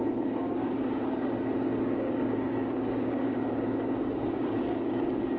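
Steady mechanical drone of a running engine, unchanging throughout, with a faint steady high whine above it.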